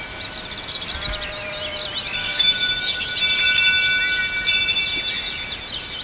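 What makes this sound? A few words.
chime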